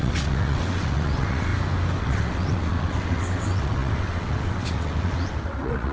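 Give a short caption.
Steady low engine hum amid city traffic noise.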